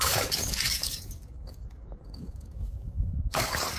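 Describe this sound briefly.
A series of separate crashes as objects, glass bottles among them, hit paving tiles and smash, with breaking glass and splatter. There are short gaps between the crashes.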